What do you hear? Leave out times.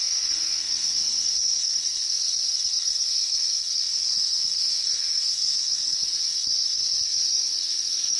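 Align T-Rex RC helicopter hovering: a steady high-pitched whine from its motor and rotor drive.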